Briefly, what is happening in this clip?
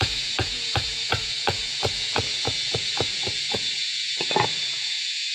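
Hatchet chopping a wooden stick on a log.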